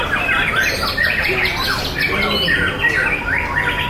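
White-rumped shamas (murai batu) singing in a contest, several birds at once: a dense, unbroken tangle of fast whistled notes and rising and falling sweeps.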